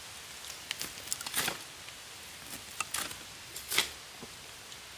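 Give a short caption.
Irregular sharp snaps and cracks, like twigs or wood being handled and broken.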